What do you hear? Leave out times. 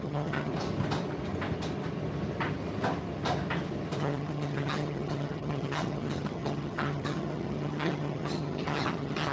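Indesit IDC8T3 condenser tumble dryer running: a steady hum of the motor and drum, with irregular knocks and clicks from the tumbling load.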